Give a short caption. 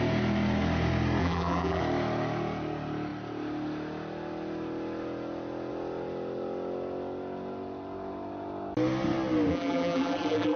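High-horsepower donk drag cars' engines revving and running, the pitch swinging up and down several times. The sound changes abruptly a few times.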